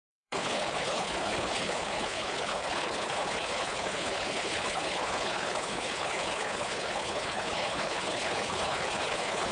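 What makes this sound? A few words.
rain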